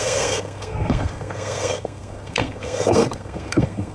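Close-up eating sounds: chewing and wet lip smacks, with a few sharp clicks, and fingers mixing rice on a plate, starting with a short breathy hiss.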